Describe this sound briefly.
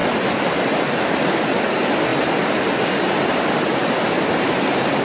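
Mississippi River rapids: whitewater pouring over a broad low falls in the river, a steady, unbroken rushing.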